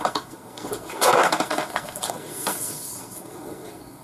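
Rustles and light clicks from handling a towel and a tape measure on a cutting mat. The loudest rustle comes about a second in, and the sounds fade toward the end.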